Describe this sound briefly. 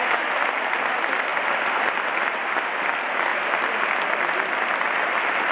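Football stadium crowd applauding steadily in a standing ovation: dense, unbroken clapping.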